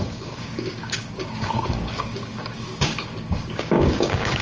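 Eating by hand at a plate: soft chewing and small ticks, with a louder knock about four seconds in and another sharp click near the end, as the hand goes back to the plate.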